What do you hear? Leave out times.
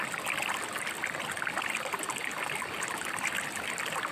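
A shallow river babbling over rocks: a steady, even rush of water with dense trickling and splashing.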